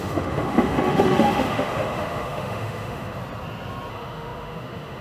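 ÖBB Cityjet electric multiple unit running past on the platform track: wheel rumble and clatter, loudest about a second or two in, with a steady electric whine. The sound then fades gradually as the train draws away.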